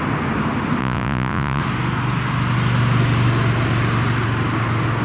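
Low engine drone of a passing motor vehicle over a steady background hiss; the hum swells about one and a half seconds in and eases off near the end.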